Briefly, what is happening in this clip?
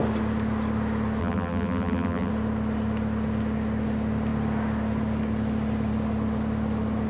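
A motor running steadily and loudly.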